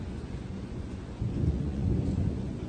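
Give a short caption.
Thunder rumbling over a steady hiss of rain.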